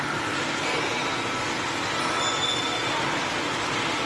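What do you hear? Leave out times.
Steady, loud din of pig slaughter-line machinery, with a few short high squeaks.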